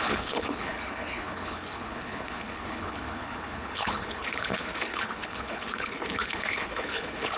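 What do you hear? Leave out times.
Water lapping and sloshing around a small fishing boat, with scattered sharp clicks and knocks from handling in the boat.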